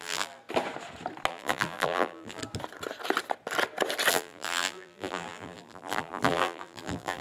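A cardboard trading-card box and plastic-wrapped card packs being handled and opened by hand: an irregular run of rustling, crinkling and small clicks and taps.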